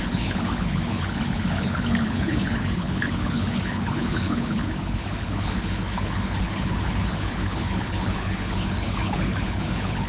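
Steady trickle of water running into a shallow open aquarium tank, over a low steady hum.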